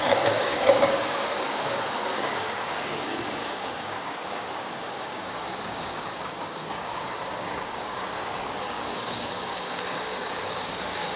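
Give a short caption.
Model trains running on the layout, with the small electric motor whirring and the wheels rattling along the track.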